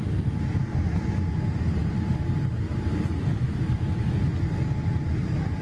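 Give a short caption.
Steady cabin noise of a Boeing 787 Dreamliner airliner heard from a window seat over the wing on approach: a deep, even rumble of engines and airflow with a faint steady whine above it.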